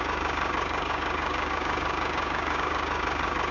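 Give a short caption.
Tractor engine idling steadily, with a rapid, even knock.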